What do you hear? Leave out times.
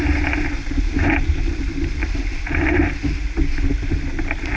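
Water rushing and splashing along a sailboat's hull at speed, with wind buffeting the microphone as a deep rumble.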